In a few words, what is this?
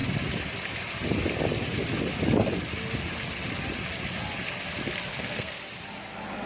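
fountain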